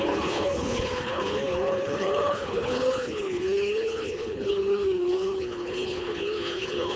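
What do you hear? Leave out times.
Several small winged sprint cars' engines running at high revs together during hot laps, their pitches rising and falling as the cars go around the track.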